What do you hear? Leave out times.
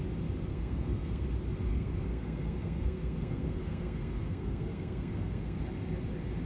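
Jet airliner cabin noise while rolling on the runway after touchdown: a steady deep rumble of engines and wheels, with a steady low hum running through it.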